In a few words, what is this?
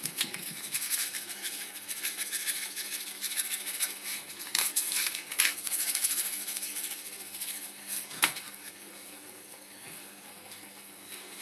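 spoon and pot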